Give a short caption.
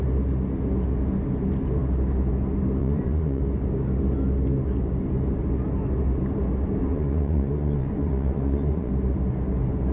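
Bombardier Dash 8 Q400's Pratt & Whitney PW150A turboprops and propellers at low taxi power, heard inside the cabin as a steady, loud drone with several low tones.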